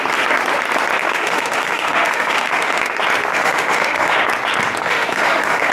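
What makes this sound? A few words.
applause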